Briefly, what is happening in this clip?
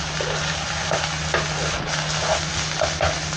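Kimchi fried rice with pork belly and egg sizzling in a white nonstick frying pan as a plastic spoon-spatula stirs and scrapes it, knocking against the pan in sharp clicks.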